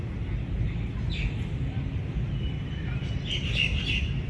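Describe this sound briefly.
Common myna giving short calls.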